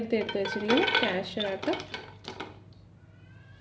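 Cashew nuts and raisins tipped from a small steel bowl clattering into a nonstick frying pan, loudest about a second in, then settling.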